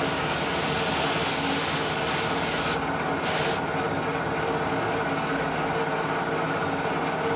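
Air spray gun hissing as it sprays a second coat of clear varnish onto a plastic car tail light lens, cutting out about two and a half seconds in after one short last burst. A motor runs steadily underneath throughout.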